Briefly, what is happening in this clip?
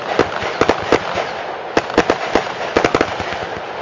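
Class C (1.4G) consumer fireworks going off in rapid succession: a dense, nearly unbroken run of sharp pops and bursts over a continuous rushing noise.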